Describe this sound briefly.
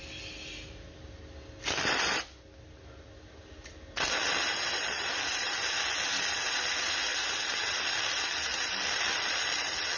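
Proteck 250 MIG welder running gasless flux-core wire, set at 19 V and 100 A, arc welding a thick steel angle.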